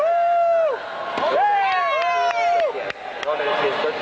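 A high-pitched voice shouting a two-syllable call twice, over the steady hubbub of an arena crowd.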